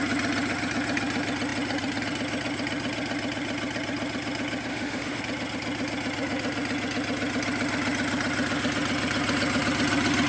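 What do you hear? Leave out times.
2010 Honda Fury's 1312 cc V-twin idling steadily through an aftermarket Viper II exhaust, with only slight swells in level.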